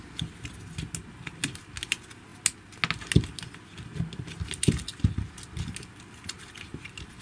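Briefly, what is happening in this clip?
Irregular small clicks and taps of plastic parts of a GHD Platinum hair straightener handled and pressed together by hand, as its housing is worked back into place around a new mains cable.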